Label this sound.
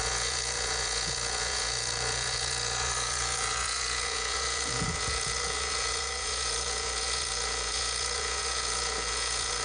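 vacuum pump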